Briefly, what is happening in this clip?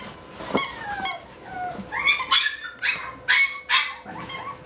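Olde English Bulldogge puppies barking and yapping in a rapid, high-pitched string of short calls.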